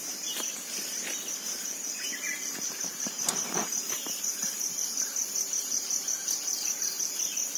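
Insects chirring in a steady, high-pitched pulsing trill, with a few faint knocks.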